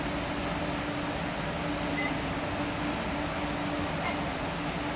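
Steady background noise of a large inflated air-dome hall: an even hiss with a low hum that breaks off now and then.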